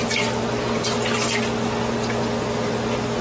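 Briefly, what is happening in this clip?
Gravy mix in chicken stock being poured gradually from a measuring cup into a pot of boiling broth: faint, scattered drips and small splashes of liquid, over a steady low hum.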